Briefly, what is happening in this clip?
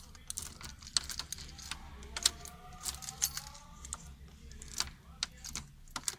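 Metallic clicks and rattles of a key being inserted, wiggled and turned in a Chevy ignition lock cylinder, with the key ring jangling. The cylinder is worn out and no longer works the switch when the key turns.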